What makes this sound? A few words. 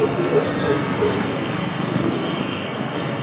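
insects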